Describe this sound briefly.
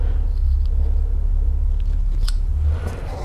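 Small handling sounds at a workbench.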